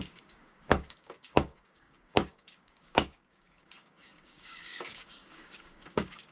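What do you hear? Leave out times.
Camp cookware being handled.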